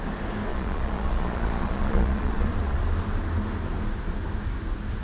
Soundscapes > Indoors
Here's one of them :) Recorded indoors on a Tascam FR-AV2 with rode nt5 in a XY configuration.